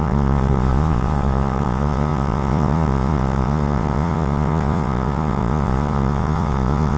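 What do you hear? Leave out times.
Engine aboard a fishing boat running steadily at an even speed: a constant low drone with no changes in pitch.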